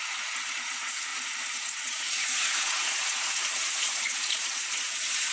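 Skewered marinated chicken kebabs sizzling in hot oil in a frying pan, a steady hiss that grows a little louder about one and a half seconds in as more skewers are laid into the pan.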